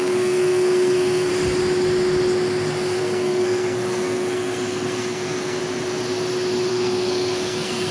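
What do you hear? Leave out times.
Powered-on HAAS TM-1P vertical machining center humming steadily with one steady tone.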